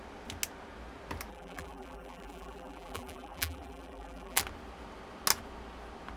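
Irregular sharp clicks and snaps, about nine, the loudest two about four and a half and five and a half seconds in, from the plastic retaining clips of a Samsung Galaxy Tab SM-T800's back cover being pried loose and the tablet being handled on the desk.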